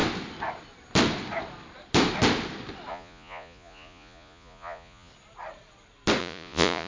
Shatian Rd., Shalu Dist., Taichung City - Walking on the road
Firecrackers and fireworks, Traffic sound, Baishatun Matsu Pilgrimage Procession